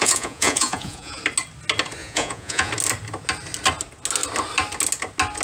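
Socket ratchet wrench clicking in short, irregular runs as it turns out the lower shock mounting bolt on a Corvette's front suspension.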